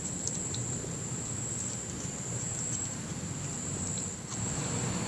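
Kitten eating, with faint scattered small clicks of chewing. A steady high-pitched whine runs underneath.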